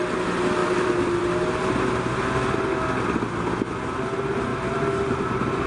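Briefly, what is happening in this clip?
Tractor diesel engine running steadily under load in deep mud, its pitch wavering slightly.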